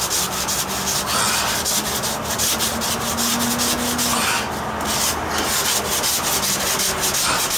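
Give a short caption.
Dried joint compound on a drywall ceiling patch being hand-sanded with sandpaper: steady scratchy rubbing in quick back-and-forth strokes.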